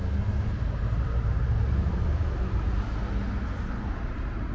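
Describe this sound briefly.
A motor vehicle passing close by on a city street.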